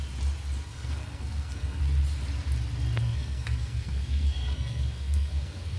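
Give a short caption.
Batter-coated potato slices deep-frying in hot oil in a kadhai.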